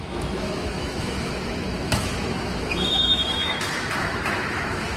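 A volleyball striking the hard court floor once, sharply, about two seconds in, followed by a few lighter knocks and a short high squeak over the steady background noise of a large hall.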